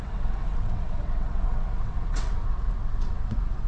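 Idling car engine heard from inside the cabin: a steady low rumble, with one sharp click about two and a half seconds in.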